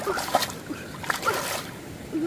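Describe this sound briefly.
Water splashing and sloshing in shallow puddle water, in a run of short irregular splashes such as hands or a net working through it to catch fish. Brief low chirp-like sounds are mixed in.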